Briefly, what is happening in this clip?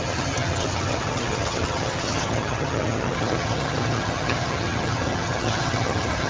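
Whole flour-coated grouper deep-frying in a wok, the oil bubbling and sizzling steadily around it as hot oil is ladled over the fish, with a steady low hum underneath.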